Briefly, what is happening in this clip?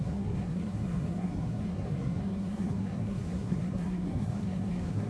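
Running sound of a JR Hokkaido KiHa 40 series diesel railcar.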